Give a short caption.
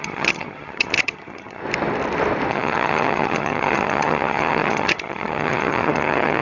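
Rush of air and tyre noise from a road bike at race speed on asphalt. It swells and eases in waves with short lulls, and sharp clicks and rattles come through now and then.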